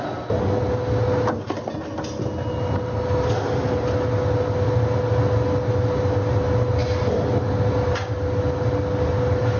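Sheet-metal roll forming line running: a steady machine hum with a constant tone, broken by a few sharp metallic knocks from the punching and cut-off stations.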